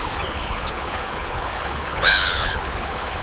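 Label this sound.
bird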